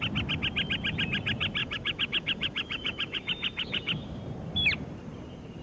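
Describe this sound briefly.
Birds chirping.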